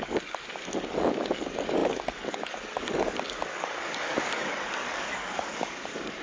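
Wind rushing over the microphone and a bike-mounted camera rattling with many small clicks and knocks as the mountain bike rolls over a paved road. A broader rush swells as an oncoming car passes about three and a half to four and a half seconds in.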